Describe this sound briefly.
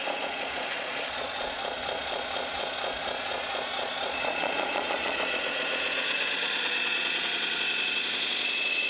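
1/14-scale RC hydraulic wheel loader running, its motor and hydraulic whine mixed with an engine sound that rises and falls in pitch repeatedly as it drives and works the bucket.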